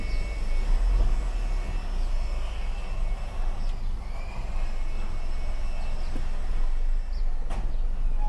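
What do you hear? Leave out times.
Car driving slowly, heard from inside the cabin: a steady low engine and road rumble.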